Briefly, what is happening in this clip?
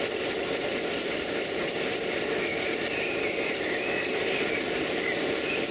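Crickets chirping in a steady, fast trill.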